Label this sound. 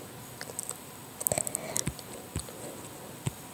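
touchscreen taps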